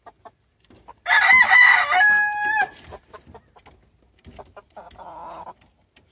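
Gamefowl rooster crowing loudly once about a second in, the crow ending on a held note, with a fainter crow near the end.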